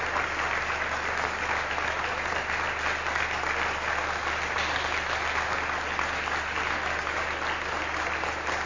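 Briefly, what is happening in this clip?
Concert audience applauding steadily and at length.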